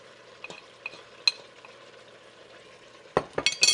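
Beef pieces frying with a faint steady sizzle in a stainless steel pot while a wooden spoon stirs them, with a few light clicks. Near the end comes a quick run of loud knocks with a metallic ring.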